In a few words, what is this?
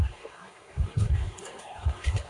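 handling noise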